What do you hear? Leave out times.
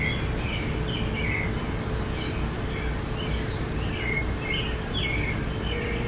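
Birds chirping and twittering, played back faintly from a TV bird video through its speakers: many short, quick chirps with a few louder ones, over a faint steady hum.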